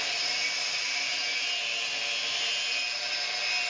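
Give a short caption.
Angle grinder with a cut-off disc cutting through a steel sword-guard blank clamped in a vise: a loud, steady grinding with a wavering whine.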